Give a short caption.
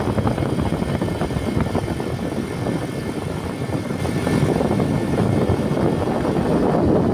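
Wind rushing and buffeting over the phone's microphone while riding on a moving open motorcycle, with the road and engine noise blended in underneath.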